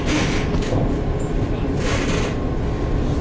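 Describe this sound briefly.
Tram interior.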